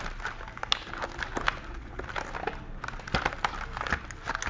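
Sketchbook pages flipping over one after another on a hand-turned flip-display: a run of irregular light clicks and paper rustles, several a second.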